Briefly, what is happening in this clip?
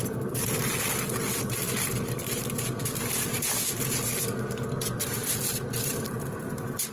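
Aluminium foil crinkling and rustling in bursts as a rack of ribs is wrapped, over the steady hum of a running pellet grill.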